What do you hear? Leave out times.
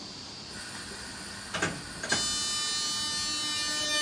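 Southeastern Class 465 Networker electric multiple unit at the platform.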